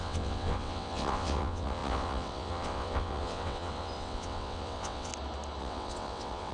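Karlsruhe tram running along street track, heard from inside behind the cab: a steady low rumble of wheels and running gear with a faint high whine and scattered sharp clicks and rattles.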